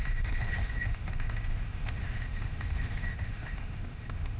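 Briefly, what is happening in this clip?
Santa Cruz Tallboy LTc mountain bike rolling fast down dry dirt singletrack, with tyre noise and a steady clatter and rattle from the bike over roots and bumps. Wind buffets the helmet-mounted action camera with a heavy rumble. A thin high buzz comes and goes.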